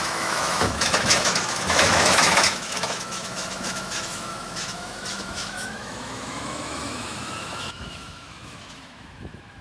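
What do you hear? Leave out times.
Automated side-loader garbage truck emptying a recycling cart.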